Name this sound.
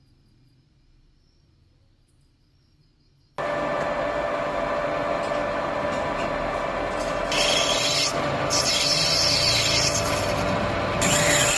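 metal lathe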